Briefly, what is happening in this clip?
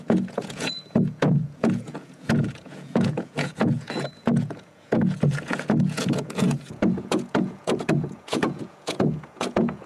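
Hand hollowing of a log dugout canoe.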